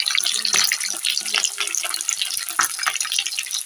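Two whole tilapia deep-frying in hot oil in a metal pan: a steady sizzle with many irregular crackling pops as the very hot oil spatters. One of the sharpest pops comes a little before three seconds in.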